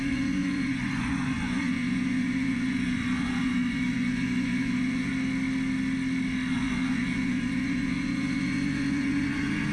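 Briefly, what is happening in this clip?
Triumph Daytona 675's three-cylinder engine running at steady high revs under a steady rushing noise.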